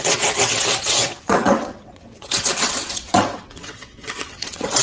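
Metal springform cake tin being handled on the worktop, with rustling and scraping and two sharp clattering knocks, about one and a half seconds in and again two seconds later.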